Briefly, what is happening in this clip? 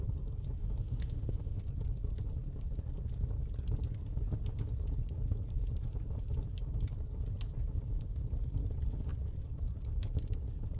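Steady low rumbling noise with scattered faint crackles and ticks, unchanging throughout: the masking sound bed of a subliminal track.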